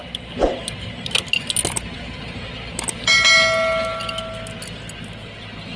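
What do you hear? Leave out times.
Scattered metal clinks and knocks of a chain-type filter wrench and tools working on a diesel fuel filter bowl, over a steady low hum.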